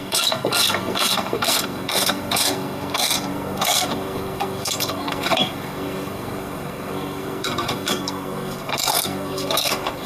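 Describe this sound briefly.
Ratchet wrench tightening a bolt on a steel awning bracket.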